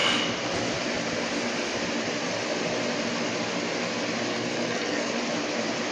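Steady background hiss of room noise, even and unchanging, with nothing else standing out.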